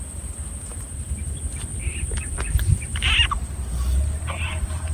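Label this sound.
frog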